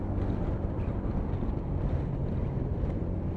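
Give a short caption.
Wind noise on the microphone of a moving motorcycle, with the motorcycle engine running steadily at cruising speed underneath.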